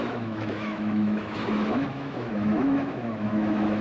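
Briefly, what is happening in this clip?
Jet ski engine running on the water, its pitch dropping and climbing again several times as the throttle is eased and opened, over a rush of water and spray.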